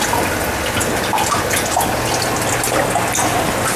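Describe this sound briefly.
Condensed distillate dripping from a still's outlet into a glass oil/hydrosol separator, with hydrosol trickling out of its U-tube into a stainless steel pitcher: faint, irregular drips over a steady low hum.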